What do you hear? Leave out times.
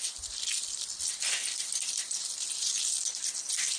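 Candle ice: a hand brushing and pressing the loose columns of ice crystals, which clink and rattle against each other in an irregular, high-pitched crackling tinkle.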